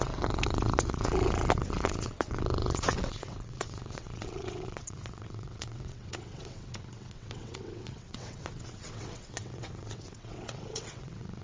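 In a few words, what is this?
cat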